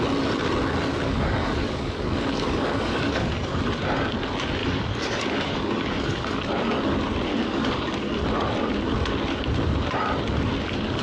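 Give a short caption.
Mountain bike riding along a dirt trail: continuous rolling and rushing noise, with scattered knocks and rattles as it goes over bumps.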